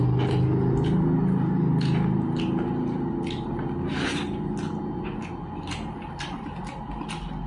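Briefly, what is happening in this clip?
Close-miked eating: chewing fried fish and vegetables with the mouth, with many short, sharp, wet lip smacks and mouth clicks.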